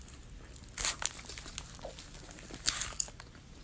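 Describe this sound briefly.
Mouth sounds of biting into and chewing a California burrito in a flour tortilla.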